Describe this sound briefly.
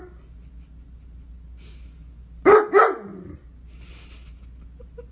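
A German Shepherd-type dog howling.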